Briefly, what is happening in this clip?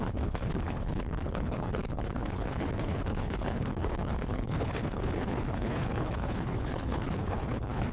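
Wind blasting over a helmet-mounted microphone on a motorcycle riding at road speed, mixed with the bike's running and road noise: a loud, steady roar.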